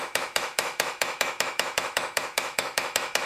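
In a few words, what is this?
hammer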